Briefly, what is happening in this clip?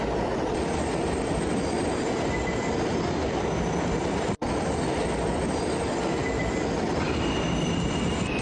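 Subway train running on its rails.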